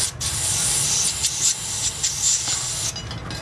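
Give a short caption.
Electric drill drilling out a stripped carburetor air screw with a slightly larger bit. The motor pitch rises and falls again and again as it is run in spurts.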